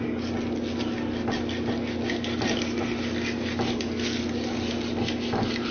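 A raw whole chicken being handled and positioned on a cutting board: scattered small clicks and soft knocks, over a steady low hum.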